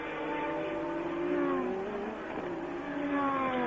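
Renault RE30B Formula One car's 1.5-litre turbocharged V6 running at speed, its engine note falling in pitch twice as the car goes by.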